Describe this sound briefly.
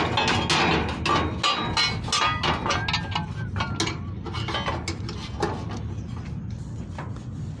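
Scattered metal clinks and knocks of hand tools and parts during work on a generator set's radiator, some ringing briefly, over a steady low background noise.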